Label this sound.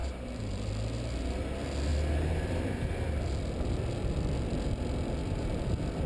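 road noise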